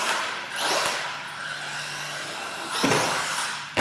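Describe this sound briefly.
Radio-controlled monster truck running on a concrete floor, its motor and tyres surging up and down as it is driven.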